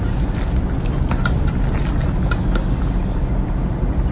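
Portable gas stove burner running under a pot of soup at the boil: a steady low rumble, with a few light clicks.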